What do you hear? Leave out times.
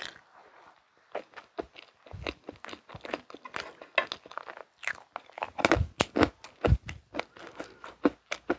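Close-miked eating: a person biting and chewing mint chocolate desserts and a mint chocolate candy.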